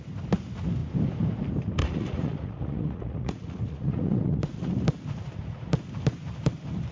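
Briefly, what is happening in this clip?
Italian daytime fireworks display: a dense barrage of shells and salutes bursting overhead.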